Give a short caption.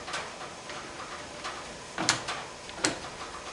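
Small metal clicks and ticks from a metal lathe's carriage as the half nuts are engaged on the lead screw at different threading-dial marks.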